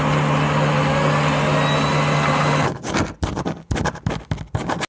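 A steady hum with hiss for about three seconds, then a run of quick, irregular scratching strokes of a marker pen writing on a board, which stop abruptly near the end.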